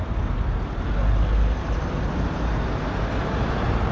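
Road traffic noise: a steady low rumble of vehicles running along the street.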